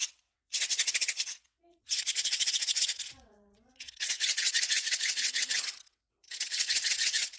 Sound effects > Objects / House appliances
TOONShake-Samsung Galaxy Smartphone, CU Pill Bottle 03 Nicholas Judy TDC
A pill bottle shaking.